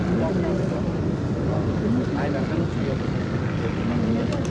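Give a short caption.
Many people talking at once over a loud, steady outdoor rumble.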